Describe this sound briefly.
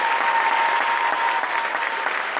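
Audience applauding.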